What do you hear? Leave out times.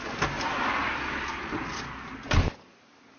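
Cellophane wrapping on a bunch of roses crinkling and rustling as it is handled.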